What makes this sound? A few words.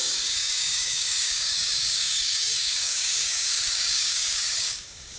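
steam locomotive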